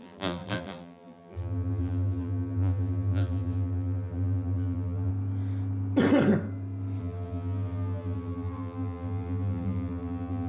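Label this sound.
espresso machine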